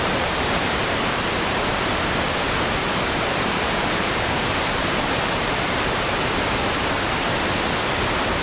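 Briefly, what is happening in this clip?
Loud, even hiss of static noise that never changes, with no other sound in it.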